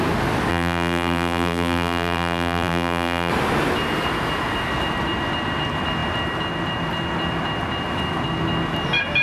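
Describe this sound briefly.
HTM Siemens Avenio low-floor tram approaching along grassed track over steady road traffic noise.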